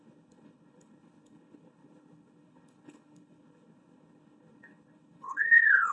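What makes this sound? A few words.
parrot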